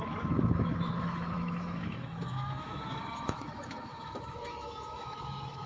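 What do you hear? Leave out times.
Road traffic heard from a moving e-rickshaw: steady motor and road noise, with short horn toots from vehicles several times.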